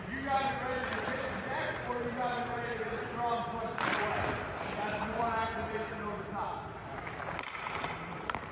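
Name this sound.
ice hockey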